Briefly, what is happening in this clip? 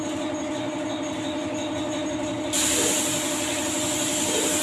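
A compressed-air paint spray gun hissing as it sprays the car body.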